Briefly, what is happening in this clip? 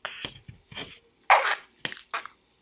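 Sulcata tortoise biting and chewing strawberries and leafy greens.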